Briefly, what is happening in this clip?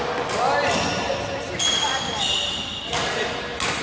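Badminton rally: a few sharp racket-on-shuttlecock hits.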